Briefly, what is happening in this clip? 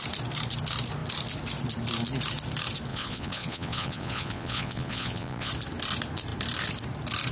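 Hand-held trigger spray bottle squeezed over and over, giving a quick uneven run of short hissing squirts and trigger clicks as water is sprayed onto dry garden soil.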